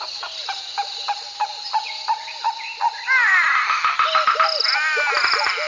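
Overlapping animal calls: a short call repeating a few times a second, a quick run of sharp clicks, and from about three seconds in, louder calls that slide upward in pitch.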